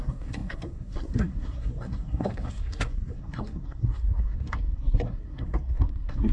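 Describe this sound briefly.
Small waves slapping and lapping against a bass boat's hull in irregular short splashes over a low rumble.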